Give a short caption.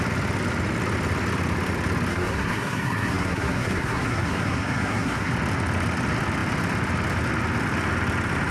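Engines of several vintage garden tractors running steadily as they drive together, the tractor being ridden loudest.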